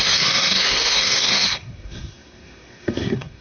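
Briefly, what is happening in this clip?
Cordless drill with a twist bit boring a hole into a clamped block of wood.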